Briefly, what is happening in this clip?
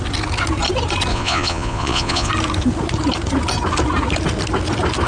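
Parle-G biscuits being snapped into pieces by hand and dropped into a small stainless-steel grinder jar: a run of light, irregular clicks and snaps.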